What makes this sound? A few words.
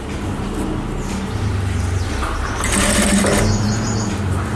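sewing machine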